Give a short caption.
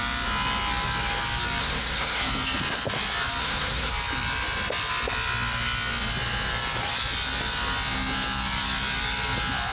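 Corded electric dog-grooming clippers running steadily with a low buzz as they shave a sheepdog's coat.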